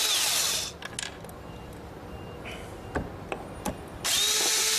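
Cordless electric screwdriver whirring as it drives a Phillips screw out of the plastic door-trim bracket, stopping about a second in. A few small clicks follow, then the screwdriver runs again near the end, its whine rising as it spins up.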